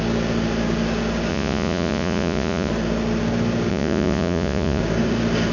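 A steady low mechanical hum with a faint hiss behind it, and a couple of faint ticks near the end; no gunshot.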